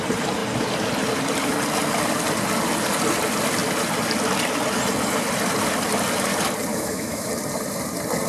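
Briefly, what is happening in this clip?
Spring water running steadily along a narrow channel in the travertine rock.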